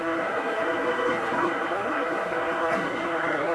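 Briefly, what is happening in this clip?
Hakone Tozan Railway Mo1-type electric train with nose-suspended traction motors running, heard from aboard: a steady motor and gear whine at a constant pitch over the running noise of the wheels, with a few faint ticks.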